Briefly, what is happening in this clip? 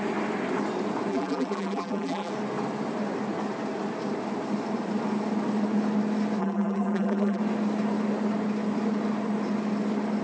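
Two-side gusset plastic bag making machine running, a steady mechanical noise with a constant hum as film feeds over its rollers.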